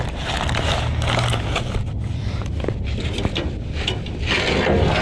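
Cardboard box being handled: faint rustling and scraping, with a few louder sharp clicks and knocks near the end.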